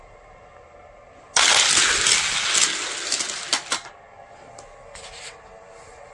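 Two die-cast Hot Wheels cars set off suddenly about one and a half seconds in and rattle down a plastic race track: a dense run of clicks and clatter that lasts about two and a half seconds and fades toward the end.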